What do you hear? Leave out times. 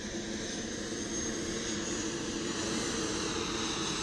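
Small model turbine jet engine of an RC J-10 running on the ground: a steady turbine whine with a rushing hiss.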